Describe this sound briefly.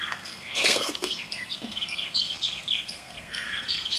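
Close-up eating sounds: fingers squelching through watery soaked rice (panta bhat) and mouth smacks while chewing, as short scattered clicks. Small birds chirp continually in the background.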